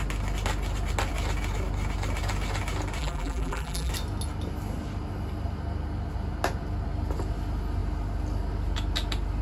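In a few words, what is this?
cat toy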